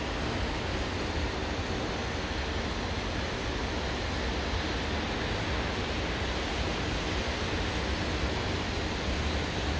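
Rolls-Royce Trent 895 turbofans of a twin-engined Boeing 777-200ER at takeoff power: a steady, even jet roar with a heavy low rumble.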